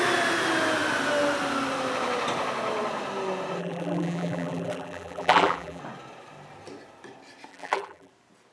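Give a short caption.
Table saw switched off after a cut: the motor hum stops and the blade coasts down.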